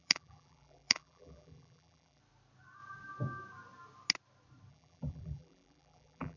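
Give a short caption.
Three sharp computer mouse clicks.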